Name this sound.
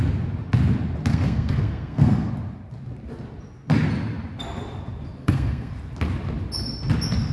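basketball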